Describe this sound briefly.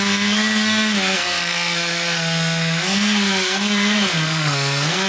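Two-stroke chainsaw running at high speed and cutting into the base of an oak trunk. Its engine note dips and recovers again and again as the chain loads in the cut.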